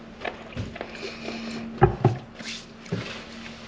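A person eating a cookie bar: small mouth sounds of chewing and licking fingers, with a couple of light knocks about two seconds in. A faint steady hum sits underneath.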